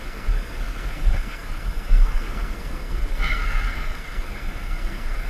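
Wind rumbling on the microphone over sea water washing among coral rocks, with a brief brighter wash about three and a half seconds in.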